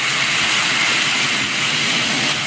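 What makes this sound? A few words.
airplane engine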